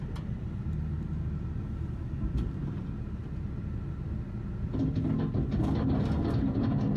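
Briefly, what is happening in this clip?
A skid steer's engine running close by, heard from inside a truck cab.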